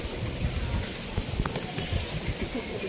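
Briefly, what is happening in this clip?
A steady hiss of water at an outdoor swimming pool.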